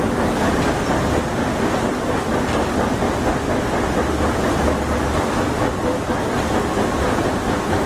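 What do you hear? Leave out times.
Passenger coaches of a heritage railroad train rolling past. Their steel wheels make a steady rolling noise on the rails.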